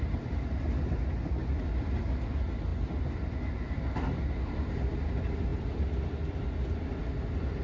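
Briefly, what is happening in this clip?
Passenger train running at speed, heard from inside the car.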